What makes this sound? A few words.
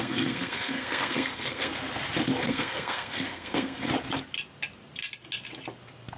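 metal scraping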